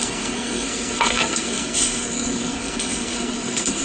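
Portable butane gas stove burning under a pan of frying oil: a steady low hum with a faint hiss, broken by a few sharp clicks and knocks about a second in and again near the end.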